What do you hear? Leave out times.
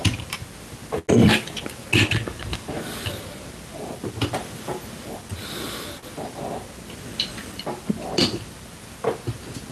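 Scattered light clicks and taps of small die-cast toy engines being picked up and set down in a row by hand.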